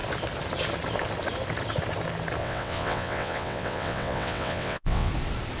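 Beef curry being ladled from the pot into a glass bowl: liquid splashing and bubbling with many small crackles. It breaks off suddenly about four and a half seconds in, and a low hum takes over.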